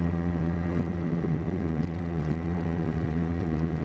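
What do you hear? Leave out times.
Vespa PX 125's single-cylinder two-stroke engine running steadily at an even cruising speed, heard from on board the moving scooter.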